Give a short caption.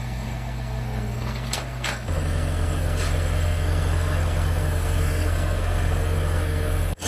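Heavy diesel earthmoving machinery, a large excavator and a crawler bulldozer, running under load with a steady low engine drone.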